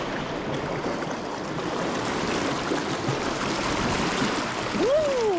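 Fast shallow stream rushing over rocks close to the microphone, a steady loud water noise. About five seconds in, a man lets out one drawn-out exclamation that rises and falls in pitch.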